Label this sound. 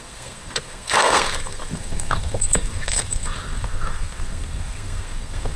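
fish splash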